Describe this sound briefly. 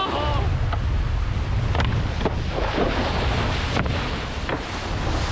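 Wind buffeting the microphone over the rush and spray of water from a cable-towed wakeboard cutting across the lake.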